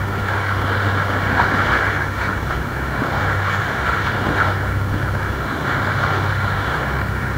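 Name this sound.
waves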